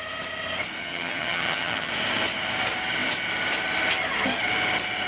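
Deck machinery on a longline fishing boat running with a steady whine of several pitches over a low hum, with repeated light clicks.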